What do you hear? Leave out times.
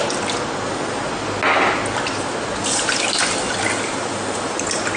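Soup in a stainless saucepan being stirred.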